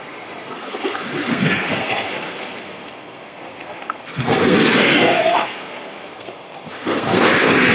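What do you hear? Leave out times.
Big surf washing in and out around someone wading.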